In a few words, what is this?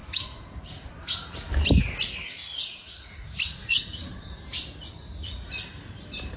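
grosbeak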